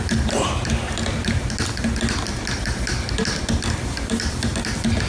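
Butter knife stirring inside a plastic water bottle: faint, irregular clicking and tapping, several clicks a second, as the blade knocks against the bottle's neck and the gum and dime inside.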